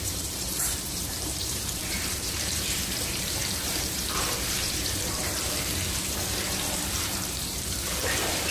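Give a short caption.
Breaded fish deep-frying in hot oil in a wok, a steady sizzle with fine crackling.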